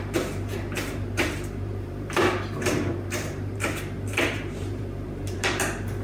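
Two kitchen knives chopping red pepper on plastic chopping boards: uneven sharp knocks of the blades meeting the boards, roughly two a second, the loudest about two seconds in.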